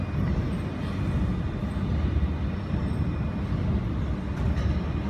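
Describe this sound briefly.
Steady low machine hum of a jewelry laser welder and its water chiller running.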